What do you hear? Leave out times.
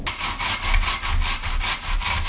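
Food being grated on a kitchen grater, most likely ginger for a ginger sauce.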